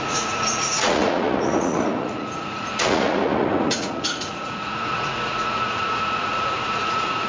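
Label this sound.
rifle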